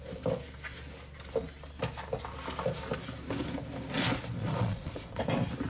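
Rustling of a plastic piping bag being opened and worked down into a cup, with scattered light taps and one louder rustle about three and a half seconds in.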